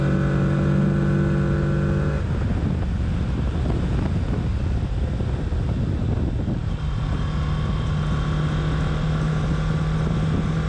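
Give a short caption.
Kawasaki Z650 parallel-twin engine running under way.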